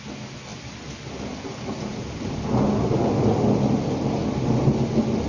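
Thunder rumbling low, swelling about two and a half seconds in and still going at the end.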